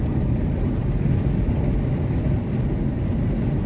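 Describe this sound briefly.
Wind buffeting and road noise in a moving car with its windows rolled down: a loud, steady low rush.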